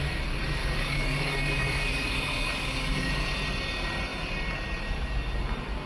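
City street traffic on wet road: a steady hiss of tyres on wet asphalt under the low hum of a vehicle engine, which fades out about halfway through.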